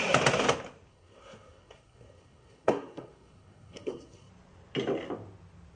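Mostly near silence. A cordless drill runs faintly as it drives a concrete screw into a wooden window frame and stops within the first second. Three soft knocks follow, about a second apart.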